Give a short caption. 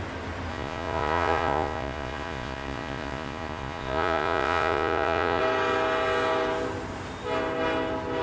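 Diesel freight locomotive's multi-chime air horn sounding a series of blasts: a long one, another long one, a short one, a long one and a final short one. This is close to the long-long-short-long grade-crossing signal. A steady low diesel engine rumble continues underneath as the coal train crosses the truss bridge.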